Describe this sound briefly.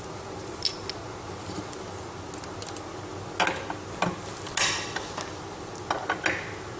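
Brass hose fittings on a heat-exchanger trainer's water hoses being unplugged and plugged back in: scattered metallic clicks and clacks over a low steady hum.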